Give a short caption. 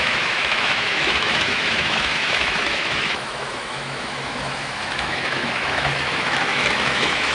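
Hornby OO gauge Class 390 Pendolino model train running along its track.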